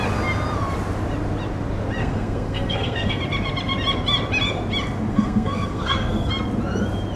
Amsterdam, Westerstraat - gallery
recorded in front of a gallery at westerstraat. theres a soundcollage playing at the entrance of the gallery, with local traffic passing by.
Amsterdam, The Netherlands